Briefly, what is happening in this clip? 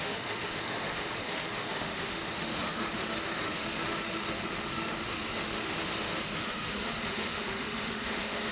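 Diesel engine of a backhoe loader running steadily, with people's voices under it.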